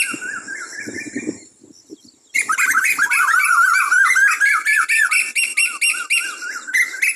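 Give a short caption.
Asian koel calling.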